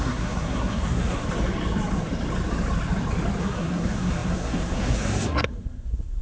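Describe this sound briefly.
Low rumble of vehicle noise in slow city traffic.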